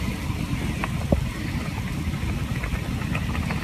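Wind rumbling on the microphone outdoors, with a few faint clicks about a second in and again around three seconds.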